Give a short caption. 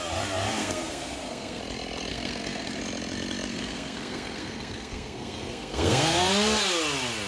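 Two-stroke chainsaw engine revved briefly.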